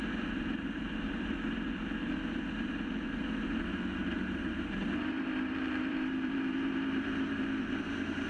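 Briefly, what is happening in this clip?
Speedboat engines running at high speed over a steady rush of wind and water.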